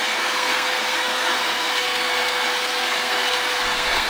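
Electric blender with a small grinding jar running at a steady speed: a constant motor whine over a rushing noise, as it grinds garlic, pepper, coriander roots and salt into a marinade paste.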